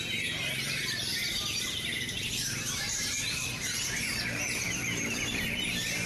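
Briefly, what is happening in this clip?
Many caged songbirds singing at once in a songbird contest: a dense, unbroken mix of fast chirps, trills and squawks.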